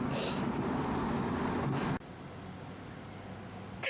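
Road and traffic noise inside a moving car with its window down, with a short breath early on. About two seconds in it cuts off abruptly to a quieter, steady car-interior hum.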